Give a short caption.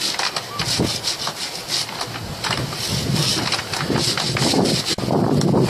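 Brush scrubbing gel coat onto a bare fibreglass boat floor in quick, continuous rubbing strokes.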